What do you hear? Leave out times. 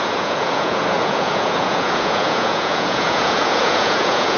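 Ocean surf: waves breaking and washing in a continuous rush of water.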